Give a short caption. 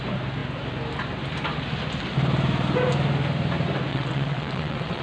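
Steady rain falling on foliage and a wet gravel road, with scattered faint drips.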